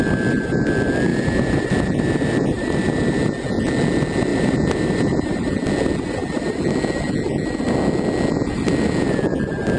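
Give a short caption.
Model airplane's motor and propeller heard from the onboard FPV camera in flight: a steady high whine that steps up and down in pitch a few times, over a dense rushing noise of the propeller and airflow.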